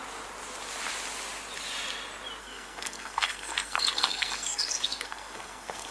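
Songbirds singing faintly in the open air, short chirps and whistles that come thickest in the middle, over a faint outdoor hiss, with a few short clicks among them.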